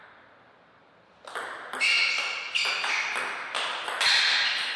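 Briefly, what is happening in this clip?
Table tennis ball clicking off the table and the players' bats.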